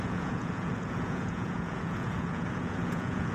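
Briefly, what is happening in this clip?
Inside a car driving at highway speed: steady engine and road rumble.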